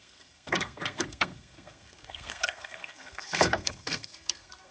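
Scattered knocks and clunks of uneven strength on a small boat, the loudest about three and a half seconds in, with no engine running.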